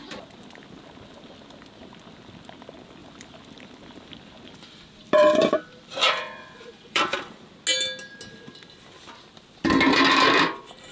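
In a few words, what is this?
rooster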